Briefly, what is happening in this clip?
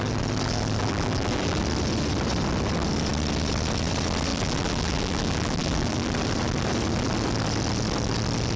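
Motorcycle engines running steadily at highway cruising speed, with wind rushing over the microphone; very loud, close to clipping.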